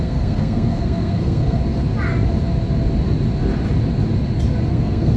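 Tram running, heard from inside the passenger car: a steady low rumble with a thin high whine over it.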